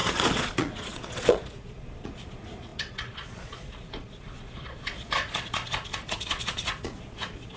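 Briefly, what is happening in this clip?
A plastic packet rustling and crinkling in gloved hands.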